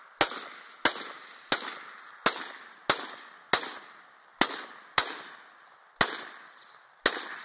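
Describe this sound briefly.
Kalashnikov rifle fired in single shots.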